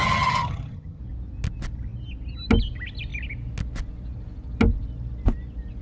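A loud sound with several held pitches cuts off under half a second in. Then come a few light taps and clicks as a small paint jar and paintbrushes are set down on a cardboard toy trolley, with faint chirps about halfway through over a low steady hum.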